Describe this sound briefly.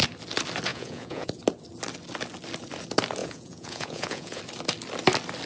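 Blocks of gym chalk being crushed and crumbled by hand: a dense, irregular crackling with sharper snaps scattered through.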